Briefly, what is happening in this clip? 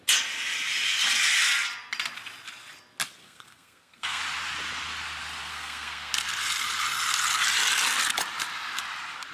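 Aggressive inline skates grinding down a metal handrail.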